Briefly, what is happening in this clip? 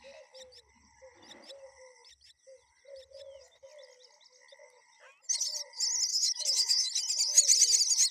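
Common myna nestlings begging with rapid, high-pitched chirping while the adult feeds them at the nest.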